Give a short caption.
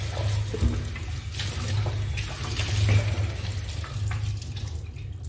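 Kitchen tap running over a steel sink while a glass cup is rinsed under the stream, with a few light knocks of glass and dishes.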